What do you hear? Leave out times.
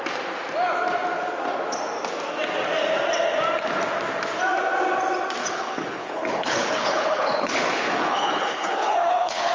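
Ball hockey play in a gym: repeated sharp knocks of sticks and ball on the hardwood floor, with indistinct shouting from players, all echoing in the large hall.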